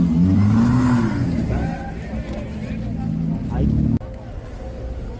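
Indistinct voices over a low, steady rumble, which cuts off suddenly about four seconds in.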